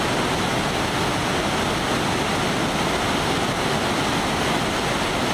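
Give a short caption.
Flood-swollen creek rushing through white-water rapids: a loud, steady rush of water.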